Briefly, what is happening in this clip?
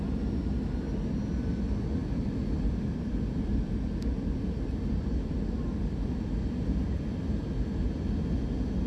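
Steady noise of jet engines and rushing air heard inside an Airbus A320's passenger cabin on final approach, a deep rumble with a faint steady whine above it.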